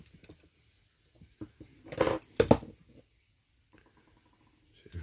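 Metal hand tools clinking and clattering as a punch is set down and pliers are taken up, with the loudest clatter, in two quick parts, about two seconds in. Light clicks of metal on the diecast ladder mechanism come before and after it.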